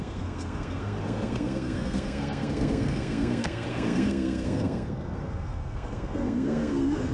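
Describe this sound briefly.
KTM 300 XC-W TPI dirt bike's single-cylinder two-stroke engine being ridden hard.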